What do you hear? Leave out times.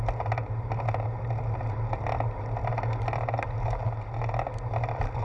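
Bicycle riding noise picked up by a handlebar-mounted GoPro Hero 4: a steady low hum of tyre and road vibration.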